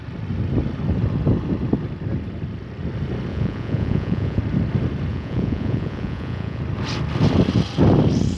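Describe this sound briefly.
Small motor scooter engine running steadily as it rides along.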